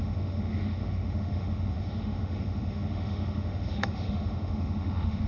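A pitching wedge strikes a golf ball on a chip shot: a single sharp click about four seconds in, over a steady low hum.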